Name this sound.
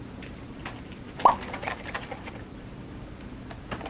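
sound effect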